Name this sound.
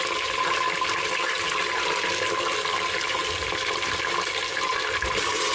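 frying oil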